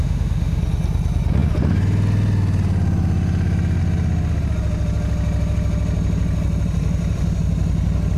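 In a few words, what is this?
motorcycle engine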